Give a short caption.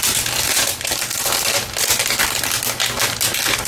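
Clear plastic packaging sleeve of a clear stamp set crinkling and crackling irregularly as it is handled and its flap pulled open.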